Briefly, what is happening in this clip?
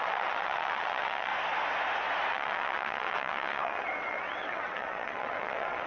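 Large football stadium crowd cheering steadily after a touchdown.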